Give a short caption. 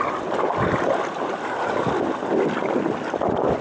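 Small waves lapping and splashing at the water's edge, with wind buffeting the microphone, rising and falling unevenly. A few brief handling sounds come from the hooked pinfish being held.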